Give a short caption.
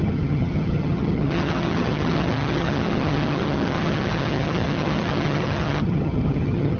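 Heavy wind noise buffeting the microphone as air rushes past in flight.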